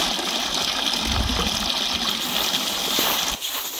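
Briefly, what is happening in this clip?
Water running from the metal spouts of a stone fountain and splashing into the trough below, a steady rushing gush.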